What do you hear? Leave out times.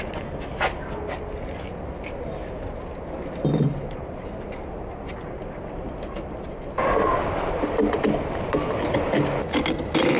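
A firebrick and a steel tape measure being handled on a dusty worktable.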